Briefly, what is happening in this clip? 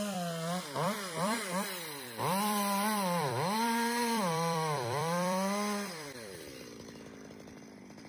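Small two-stroke chainsaw running and being revved in repeated bursts, the pitch surging up and falling back several times.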